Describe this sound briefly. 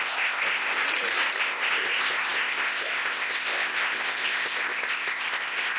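Audience applauding, the clapping breaking out suddenly a moment in and keeping up steadily.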